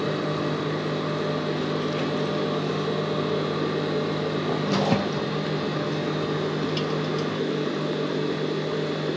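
Steady low electrical hum, with one short handling noise about four and a half seconds in as the fabric pieces are moved.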